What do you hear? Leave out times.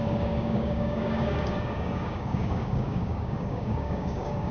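Kawasaki C151 metro train running, heard from inside the car: the whine of its GTO-VVVF traction motors in several tones that slowly shift in pitch over the rumble and clatter of wheels on track.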